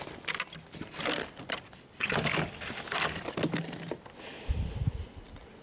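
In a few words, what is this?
twigs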